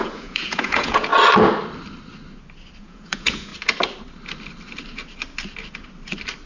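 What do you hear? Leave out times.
Hands handling wires and small metal terminals in an ATV's accessory bay: scattered clicks, light knocks and bursts of rubbing against plastic parts.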